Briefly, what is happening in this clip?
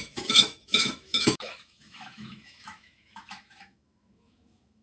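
Steel spoon clanking against a steel pressure-cooker pot as cooked vegetables are scooped into a bowl.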